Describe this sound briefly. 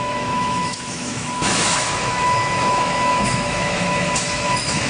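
High-speed edge banding machine running, a steady mechanical hum with a constant high whine. Short hisses and clicks break in now and then.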